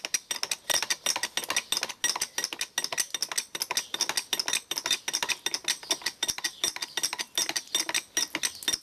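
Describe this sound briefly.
Hand-pumped hydraulic bottle jack.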